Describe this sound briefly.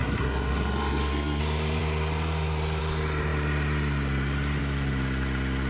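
2019 Kawasaki Z900's inline-four engine cold-started through an SC-Project CRT titanium slip-on exhaust.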